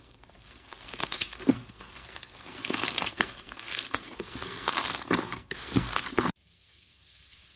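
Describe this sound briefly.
Hands squeezing, kneading and stretching thick slime, giving irregular sticky crackles and tearing sounds.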